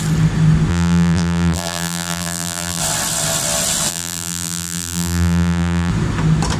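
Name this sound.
power ratchet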